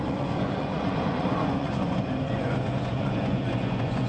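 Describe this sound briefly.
City bus running along a street, heard from inside.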